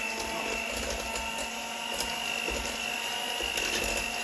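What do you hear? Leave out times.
Electric hand mixer running at a steady speed, its twin beaters whisking brownie batter in a glass bowl, with a constant motor whine.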